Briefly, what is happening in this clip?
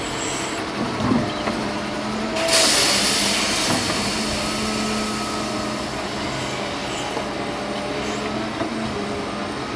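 Liebherr 944 crawler excavator's diesel engine and hydraulics working steadily, with a Roman diesel dump truck running alongside as it is loaded with soil.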